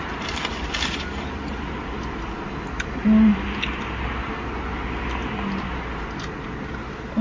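Low steady rumble inside a parked car's cabin, with a few light clicks and rustles. Two short hummed "mm" sounds stand out, one about halfway through and one near the end.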